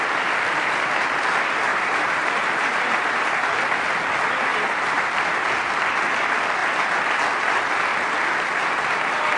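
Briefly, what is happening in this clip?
Audience applauding in a long, steady round of clapping that neither builds nor fades.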